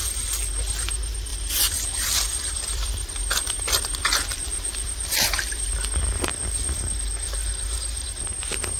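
Handling noise: scattered rustles of a cloth fish bag and grass, with a few sharp clicks, the loudest about five and a half seconds in. A steady thin high whine sits underneath.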